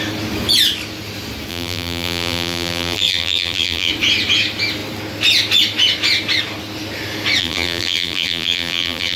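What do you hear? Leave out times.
Indian ringneck parakeets squawking in an aviary: a few sharp single calls.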